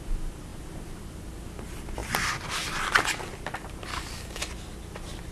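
Pages of a picture book being leafed through: paper rustling, strongest about two to three seconds in, followed by a few light clicks as the book is handled.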